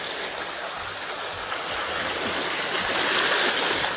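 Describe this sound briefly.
Small sea waves washing in and breaking over a rocky shore.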